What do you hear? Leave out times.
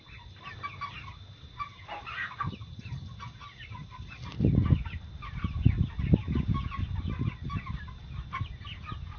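A flock of young broiler chickens cheeping and clucking continuously, many short chirps overlapping.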